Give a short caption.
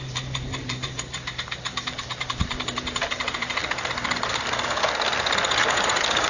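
Small live-steam garden-railway locomotive (a rebuilt Mamod SL1 with PPS cylinders) working under steam, its exhaust giving a rapid, even beat of chuffs that grows louder as it passes.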